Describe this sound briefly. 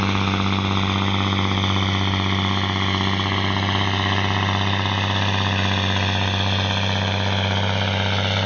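Straight-piped John Deere 8530's six-cylinder diesel running hard at a steady pitch under full load while pulling a weight-transfer sled.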